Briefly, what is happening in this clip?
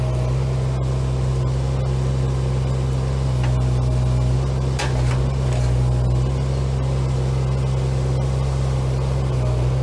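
Kubota mini excavator's diesel engine running steadily while its hydraulics push a truck frame into place, the engine note swelling briefly a few times under load.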